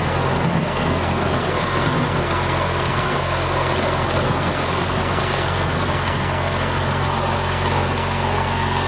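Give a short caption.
Garden tractor engine running steadily.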